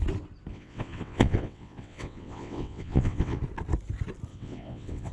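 Cardboard box being opened with a box cutter: the blade slicing packing tape and cardboard, then the flaps pulled open, giving irregular scraping, tearing and sharp clicks and knocks.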